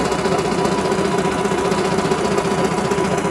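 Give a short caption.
CNY E900 computerised embroidery machine stitching a design, the needle working steadily as the hoop carries the fabric under it.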